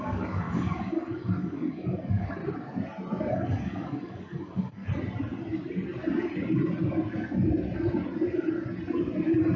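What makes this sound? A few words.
chalk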